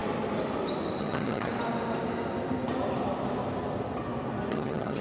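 Badminton play in a large, echoing sports hall: sharp racket hits on the shuttlecock and short squeaks of court shoes, over a constant murmur of voices.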